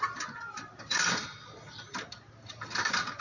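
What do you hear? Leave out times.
Bicycle rear wheel turned by hand: metal clicks and rattles from the hub and a newly fitted drive sprocket.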